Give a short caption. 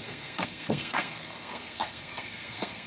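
A skateboarder stepping off his board and walking away on a concrete sidewalk.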